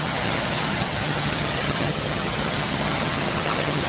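Hurricane wind and rain blowing hard and steadily, a dense even rush of noise with wind buffeting the microphone.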